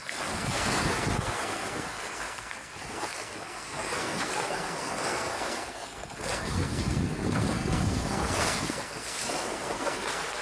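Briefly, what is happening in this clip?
Water rushing and splashing along the hull of a moving boat.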